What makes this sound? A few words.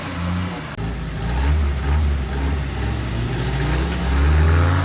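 car engine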